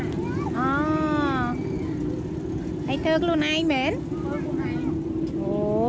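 Women talking in short phrases at a snack stall, over a steady low motor-like hum in the background.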